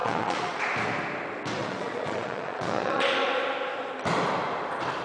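Irregular thuds of forearms and hands striking and blocking one another in a partner drill, each hit followed by the brief rustle of jacket sleeves sliding together.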